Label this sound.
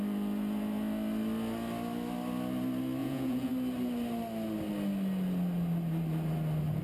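race car engine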